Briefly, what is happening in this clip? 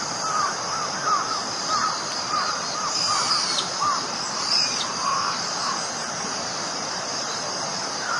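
Natural outdoor ambience: insects keep up a steady high-pitched drone. Birds call over it.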